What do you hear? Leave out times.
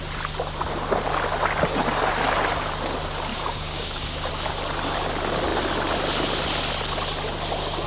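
Splashing and rushing noise from a large flock of red-billed queleas at a waterhole, coming in uneven bursts, over a steady low hum.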